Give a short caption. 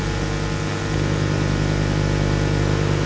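Steady electrical mains hum with a low buzzing stack of overtones under a constant hiss: tape and line noise on an old home-video soundtrack, with no distinct sound events.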